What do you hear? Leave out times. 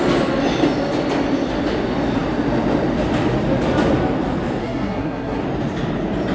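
R160 subway train accelerating out of an underground station.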